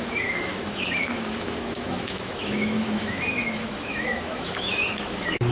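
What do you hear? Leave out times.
A run of short, high chirping animal calls, many falling in pitch, over a faint steady high whine.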